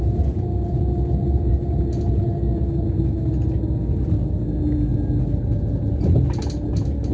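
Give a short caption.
Scania K410 coach's rear-mounted Scania DC13 inline-six diesel, heard from inside the lower deck while the coach drives: a steady low rumble with a humming engine note and road noise.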